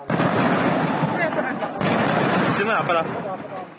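On-scene sound of a large building fire at night: a dense, noisy crackling rush, with a sharp crack about two seconds in and faint shouting voices.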